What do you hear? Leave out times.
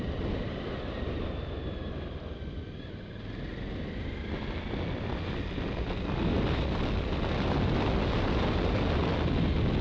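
Motorcycle engine running under way, mixed with wind rushing over the microphone.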